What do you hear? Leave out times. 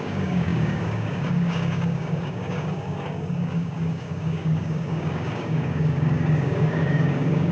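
Stick (arc) welding on a car's exhaust muffler pipe.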